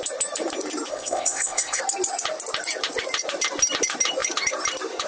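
Rapid, light hand-hammer strikes on a steel shovel blade held on an anvil, several taps a second, the loudest a little under one and a half seconds in.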